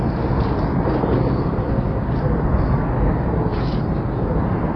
Soundscapes > Nature
This is a sound extracted from my original video that captures the raw beauty and authenticity of everyday suburban nature: 🌳 A mix of trees gently dancing in the wind ☁️ Swiftly moving clouds, with sunshine rising and falling on the leaves 🐦 Birds perching and singing throughout 👩‍👦 Kids and mom playing in the garden 🚗 Passing cars on the nearby road 🚉 Ambient sounds from the tram station close by 💨 Strong wind rustling through the trees 🚁 A helicopter passing overhead 🐄🐎 Various animal sounds — birds, cows, horses, and more Enjoy this 3:30 hours of uncut, unedited ambience filmed from a balcony overlooking a suburban, forest-like backyard with my phone (Samsung Galaxy s22). Whether for relaxation, study background, sleep ambience, or simply mindfulness, this sound provides an authentic slice of suburban life with forest vibes. Thank you and enjoy!